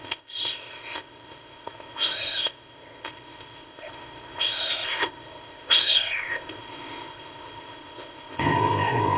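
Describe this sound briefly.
Cats meowing.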